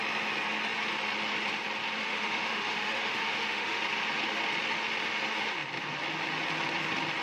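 Kelen Munoz countertop blender running steadily, blending carrots, dates and milk in its jug. Its tone drops slightly about five seconds in.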